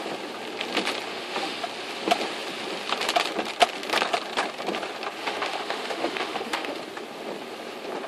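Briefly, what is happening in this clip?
Heavy rain pelting a moving car, heard from inside.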